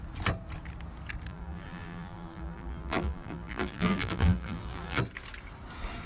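Rear liftgate of a car being worked open: a few latch clicks and knocks, the loudest a heavy thump about four seconds in, over a low steady rumble.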